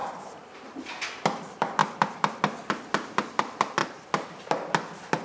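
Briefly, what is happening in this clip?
Chalk tapping and clicking against a chalkboard while an equation is written.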